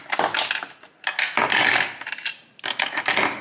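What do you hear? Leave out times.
Makeup brushes being pulled from clear acrylic brush cups and organisers, clicking and rattling against the hard plastic. The clatter comes in busy bursts with short pauses between.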